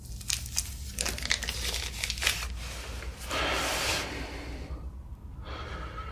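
Rustling and crinkling handling noises: a run of short scratchy crackles, then a longer, louder rustle about three and a half seconds in, and a softer one near the end.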